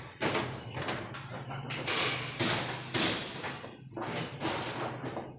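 Irregular loud bangs on corrugated iron roof sheeting, roughly one a second, each with a short metallic ring: workers hammering and prying the old roof apart during demolition.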